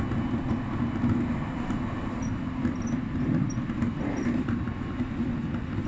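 Electric train running along the track, heard from inside the front car: a steady rumble of wheels on rail with a few faint clicks.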